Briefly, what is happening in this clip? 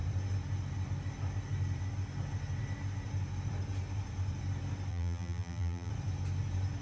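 Hotpoint Reversomatic 9327 vented tumble dryer running on low heat: a steady, even rumble of the turning drum and motor, with a few faint ticks.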